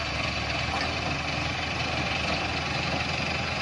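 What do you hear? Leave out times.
Turbo diesel engine of a log-laden Dongfeng Trường Giang light truck running steadily, without revving.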